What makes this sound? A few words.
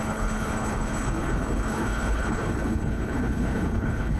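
model airplane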